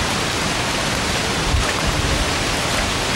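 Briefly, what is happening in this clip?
Steady wind hiss.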